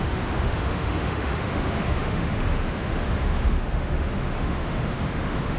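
Waterfall: falling water rushing in a steady, dense hiss with a deep rumble underneath, unchanging throughout.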